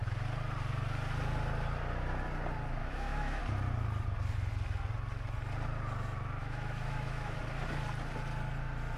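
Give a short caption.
Yamaha Vixion motorcycle's single-cylinder engine running under way, its pitch drifting up and down with the throttle, under a heavy wind rumble on the helmet microphone.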